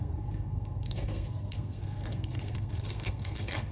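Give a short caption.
Small plastic seasoning sachet and the cup noodle's peeled-back foil lid being handled: light clicks and crinkles.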